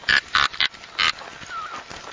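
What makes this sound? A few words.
hammer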